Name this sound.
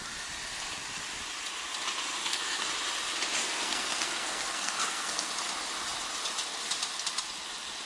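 miniature steam train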